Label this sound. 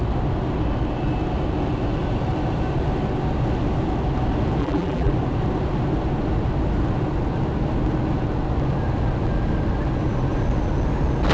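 vehicle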